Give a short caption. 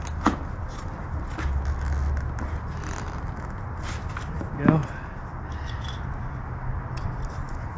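Hands working plastic electrical connectors and wiring on a motorcycle.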